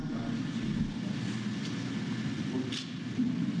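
A steady, fairly loud rumbling noise with no speech in it.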